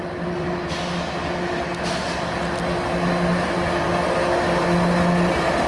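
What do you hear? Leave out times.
Union Pacific diesel freight locomotives passing close by with their engines running, a steady low drone over the rumble of wheels on rail, as the locomotives and the double-stack container cars behind them roll past.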